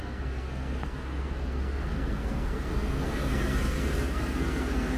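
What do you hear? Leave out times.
City street traffic.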